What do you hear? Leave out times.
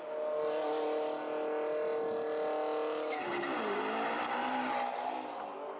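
Supercar engines, among them a Ferrari F50 and a Lamborghini Diablo, revving loudly and accelerating away one after another. The pitch climbs as each car pulls through a gear and falls back at each shift.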